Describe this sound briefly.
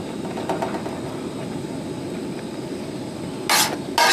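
Metal spoon working in a stainless steel pan of simmering dye bath.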